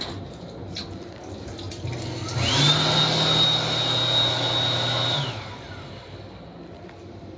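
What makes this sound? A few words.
toilet flush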